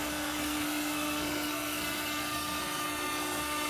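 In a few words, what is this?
hydraulic baler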